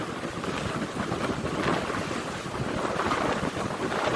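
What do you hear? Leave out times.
Wind gusting over the phone's microphone, a rough, fluctuating rumble, with waves washing on the shore underneath.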